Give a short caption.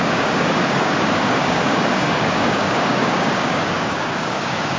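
River water flowing over a stony bed: a steady rushing hiss with no distinct events.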